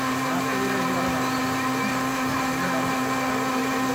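Countertop electric blender running steadily, its motor whining at an even pitch as it blends orange juice.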